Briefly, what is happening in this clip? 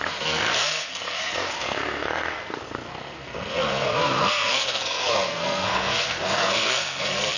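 Two-stroke enduro dirt bikes revving hard, the engine note rising and falling again and again.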